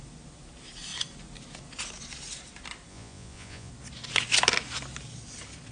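Paper inserts from an iPhone box rustling and crinkling as they are handled and pulled apart, in short scratchy bursts, with a louder cluster about three-quarters of the way through.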